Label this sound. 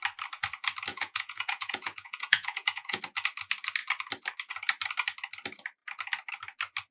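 mechanical keyboard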